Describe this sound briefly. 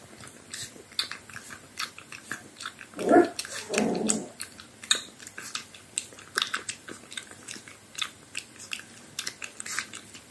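American Staffordshire Terrier puppy lapping milk from a small plastic bowl.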